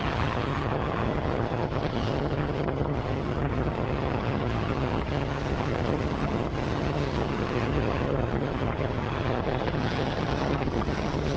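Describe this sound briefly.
Wind buffeting the microphone of a moving motorbike, over the steady running of its engine and the rush of the tyres on the road.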